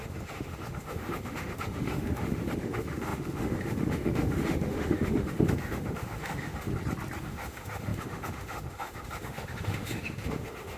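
German Shepherd panting fast and steadily as it runs beside a moving bicycle, heard over the steady low rumble of the ride on a paved path.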